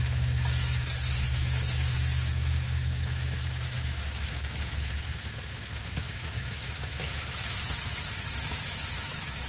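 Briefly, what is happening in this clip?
Charcoal briquettes burning in a grill: a steady hiss with scattered crackles and pops.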